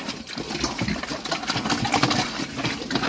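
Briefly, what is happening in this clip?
Pigs grunting over many small clicking noises, likely pigs feeding on bran mash.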